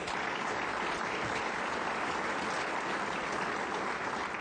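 Audience applauding in a large hall, starting at once and dying away near the end.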